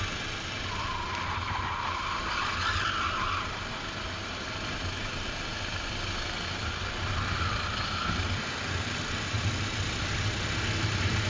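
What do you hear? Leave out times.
Rental kart engine heard from the kart itself, its revs rising and falling again and again as it brakes and accelerates through corners, over a steady low rumble.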